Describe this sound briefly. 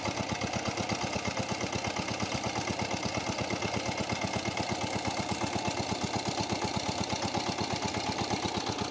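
Small single-cylinder diesel engine driving a water pump, running steadily under load as it pumps water out of a pond.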